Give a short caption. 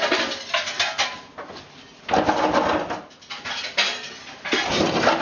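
Refrigerator being moved on a hand truck.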